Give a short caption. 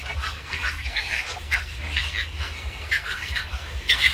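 Wild birds calling and chirping.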